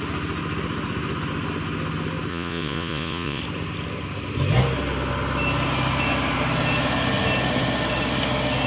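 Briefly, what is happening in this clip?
Diesel engine of a heavy farm vehicle running.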